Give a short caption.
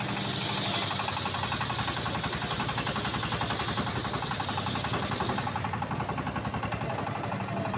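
Portable circular sawmill running steadily.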